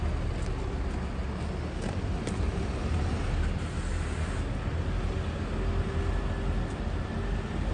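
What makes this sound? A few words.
bus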